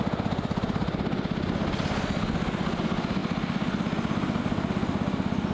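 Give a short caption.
Small go-kart engine running steadily, a constant low drone with a few brief swells.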